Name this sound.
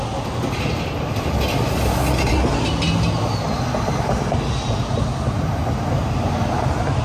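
motorcade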